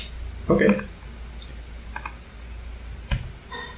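A few isolated clicks from computer input at a desk: a sharp one right at the start and another a little after three seconds, with fainter ones between, over a steady low hum.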